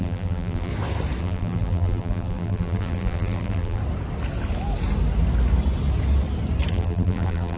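Wind rumbling on the microphone over small waves lapping at the shoreline of a shallow, debris-choked bay, swelling a little in the middle.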